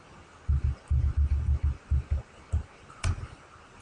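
A run of low, dull thumps over the first couple of seconds, then a single sharp click about three seconds in.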